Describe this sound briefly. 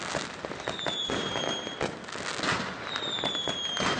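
New Year's fireworks and firecrackers going off: a continuous barrage of overlapping bangs and crackling.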